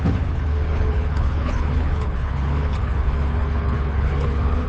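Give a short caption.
Caterpillar D10T dozer's C27 V12 diesel engine running steadily under work, heard from inside the cab: a deep constant drone that swells a little at times, with a faint high whine that comes and goes.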